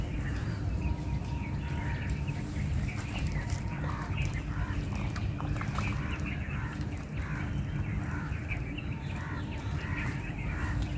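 Birds calling outdoors, many short calls scattered throughout, over a steady low hum.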